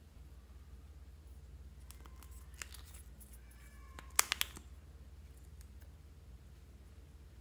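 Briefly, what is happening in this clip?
Plastic lipstick caps and tubes being handled and pulled apart: a few sharp clicks.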